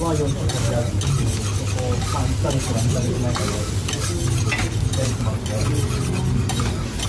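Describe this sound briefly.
Steel spatulas scraping, chopping and tapping on a hot teppanyaki griddle, with the food on it sizzling. Short metal scrapes and taps come in a quick, irregular run, over a low steady hum.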